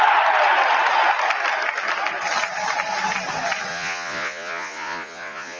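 Stadium crowd cheering and applauding a goal, loudest at the start and slowly dying down.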